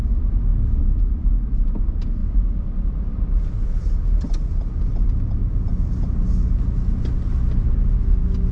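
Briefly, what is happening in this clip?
A car driving, with a steady low rumble of engine and road noise and faint scattered clicks over it.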